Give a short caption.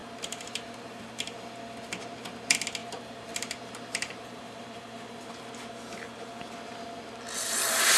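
Rotary switches and knobs on an opened Tenma 72-320 oscilloscope being turned back and forth after a spray of contact cleaner, giving irregular small clicks as the switches step through their detents.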